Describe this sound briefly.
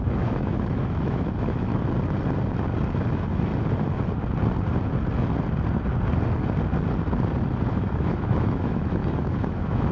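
Loud, steady low rumble of strong wind buffeting the microphone, mixed with the chase vehicle's road noise as it drives.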